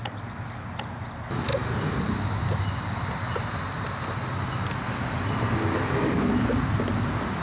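Hand pump on a gear-oil bottle being worked, pushing 80W-90 gear lube up into an outboard's lower unit from the bottom drain, its strokes heard only as a few faint ticks. About one and a half seconds in, a steady broad background noise comes in suddenly and swells slightly.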